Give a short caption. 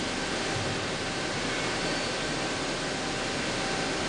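CNC vertical turning lathe machining a cast-iron brake drum: a steady hiss of spinning work and coolant spray with several steady whining tones from the spindle drive, at an even level throughout.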